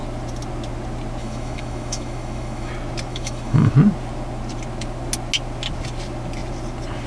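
Small plastic clicks and ticks from a car-stereo wiring-harness connector being handled as its locking clip is worked into place: a few scattered clicks, the sharpest about two-thirds of the way through, over a steady low hum.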